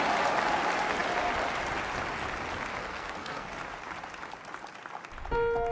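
A large audience applauding, the clapping slowly dying away. Near the end a piano starts in with a few single held notes.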